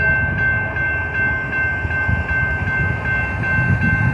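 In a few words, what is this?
crossing bell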